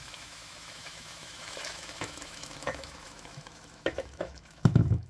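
Beef cubes sizzling in a hot pan, with a few light clicks, as blended green salsa is poured over them; the sizzle thins out near the end. About four and a half seconds in there is one loud low thud.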